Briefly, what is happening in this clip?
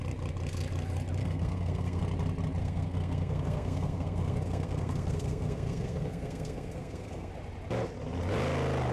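Off-road race truck's engine running steadily during a pit stop.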